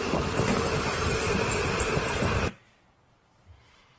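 Steady, loud road and traffic noise recorded from inside a car driving beside a tow truck. It cuts off suddenly about two and a half seconds in as the playback is paused, leaving faint room tone.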